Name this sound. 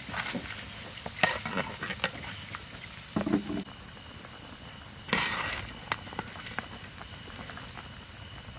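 cricket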